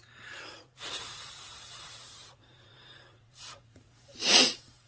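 A man breathing close to the microphone: a long, soft exhale about a second in, then one short, louder breath through the nose near the end.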